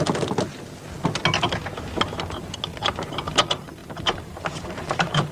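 Irregular clicks, knocks and rattles of metal fittings on a microlight's frame being handled and fastened, several a second.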